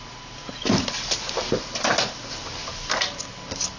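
A few light taps and clicks from paper cutouts and a tape dispenser being handled on a cutting mat, the sharpest about a second in.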